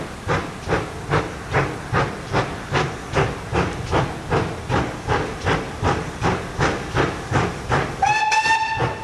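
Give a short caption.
Ex-GWR Hall class 4-6-0 steam locomotive working a train.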